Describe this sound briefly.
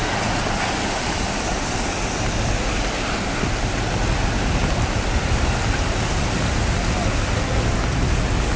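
Steady hiss of rain falling on a city street.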